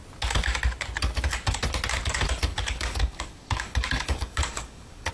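Computer keyboard typing: quick, irregular key clicks in short runs, faint, starting about half a second in.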